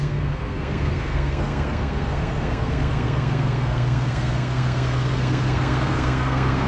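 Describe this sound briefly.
Street traffic.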